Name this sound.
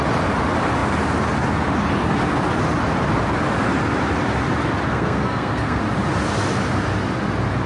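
traffic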